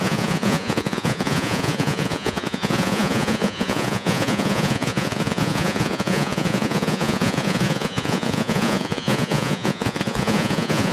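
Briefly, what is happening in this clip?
Aerial fireworks display: a rapid, almost unbroken barrage of shell bursts.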